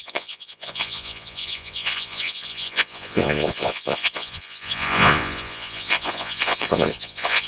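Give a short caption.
Hand tools clicking and clanking on metal as a motorcycle's indicators and front wheel fittings are unbolted with a ratchet and spanners.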